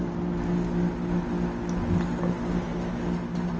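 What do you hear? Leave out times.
Steady low mechanical hum holding several even tones.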